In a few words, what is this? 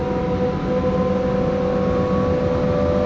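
subway train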